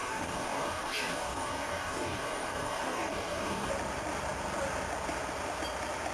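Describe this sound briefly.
Truck engines and traffic running steadily as convoy trucks pass close by.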